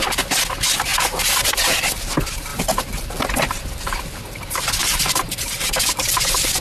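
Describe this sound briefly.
Kitchen scouring pad scrubbing the wet slate case of an antique clock: an uneven run of scratchy rubbing strokes.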